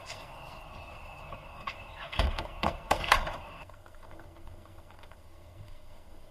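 A door being handled: a few sharp clicks and knocks from the doorknob, latch and door, the loudest between about two and a half and three and a half seconds in. Under them runs a steady high-pitched tone with hiss, which cuts off suddenly near four seconds.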